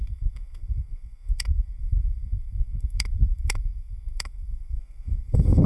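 Computer mouse clicking four single times, spread over a few seconds, over a low steady rumble. Near the end a short, loud rush of noise.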